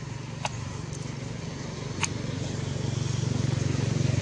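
A low, steady rumble that grows louder about three seconds in, with two sharp clicks, one under a second in and one about two seconds in.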